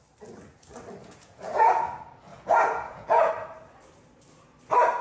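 Dog barking in short, sharp single barks: a few faint ones early, then three loud barks close together about two to three and a half seconds in, and one more near the end.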